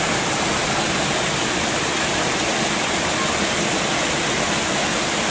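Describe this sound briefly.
Steady rush of a mountain stream tumbling over rocks in small cascades.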